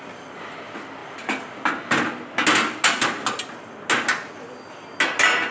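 Irregular metal knocks and clatters, about a dozen over a few seconds, as a long flat metal plate is handled and set down into the metal frame of an electric tile-cutting table.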